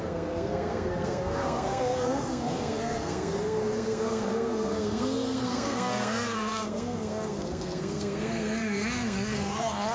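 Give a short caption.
A field of USAC midget race cars' four-cylinder engines running laps around a dirt oval. Several engine notes overlap, their pitch rising and falling as the cars pass and fade around the track.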